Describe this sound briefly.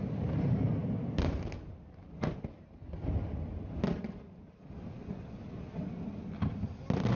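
Aerial firework shells bursting.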